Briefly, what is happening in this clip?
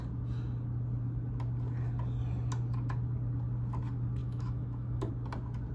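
Scattered light clicks and taps of small hard parts being handled.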